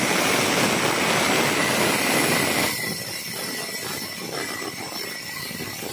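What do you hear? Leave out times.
Sawmill band saw running, its blade ripping lengthwise through logs.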